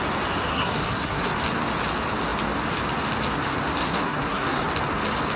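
Sparkler burning down: a steady fizzing hiss with scattered sharp crackles.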